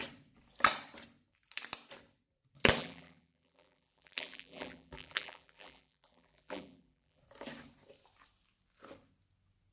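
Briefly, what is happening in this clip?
Crunchy slime mixed with small beads being squeezed, stretched and pressed by hand.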